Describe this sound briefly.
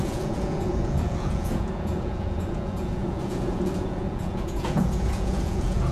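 GTL8 articulated tram running on its rails, heard from on board.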